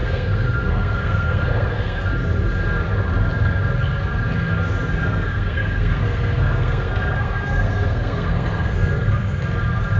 Inside the documenta hall during the documenta 13.
The sound of a video installation by Nalini Malani.
soundmap d - social ambiences, art places and topographic field recordings
Kassel, Germany, 13 September, ~16:00